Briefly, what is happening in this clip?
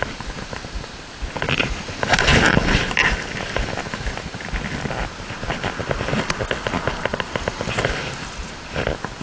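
Water splashing and dripping as a hooked fluke (summer flounder) is handled at the surface, with a steady patter of small splashes.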